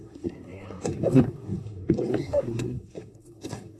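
Knocks and rustling from a phone being handled and set up on a car dashboard, the loudest knock a little over a second in, with some low muttering around the middle.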